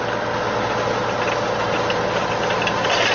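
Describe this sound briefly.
Log truck's diesel engine running steadily, heard from inside the cab, with scattered clicks and rattles from the truck on the road.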